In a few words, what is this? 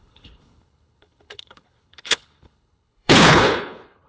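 shotgun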